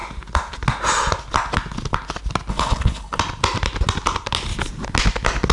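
Square silicone pop-it fidget toy having its bubbles pressed in, one after another, giving a run of sharp, irregular pops several times a second.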